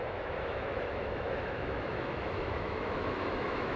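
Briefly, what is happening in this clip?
Twilight Express sleeper train, hauled by a pair of DD51 diesel locomotives, running past at a distance.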